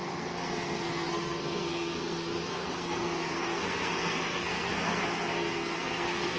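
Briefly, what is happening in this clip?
Heavy construction machinery's diesel engine running steadily.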